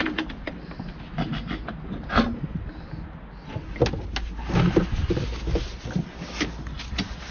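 Handling noise as the camera is picked up and moved: scattered knocks, clicks and rubbing, over a steady low rumble.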